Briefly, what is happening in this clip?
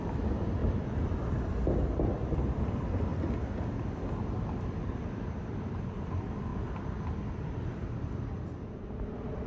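Steady low rumble of city street traffic.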